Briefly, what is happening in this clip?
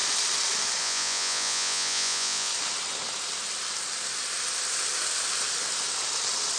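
Wok vegetables poured onto a hot, oiled Muurikka steel griddle pan, sizzling loudly and steadily in the oil.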